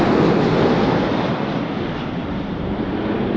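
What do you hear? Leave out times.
A formation of Red Arrows BAE Hawk T1 jets passing overhead.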